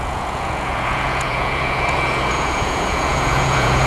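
CrossCountry Voyager diesel multiple unit approaching, its underfloor diesel engines humming steadily and the sound of the train growing louder as it nears.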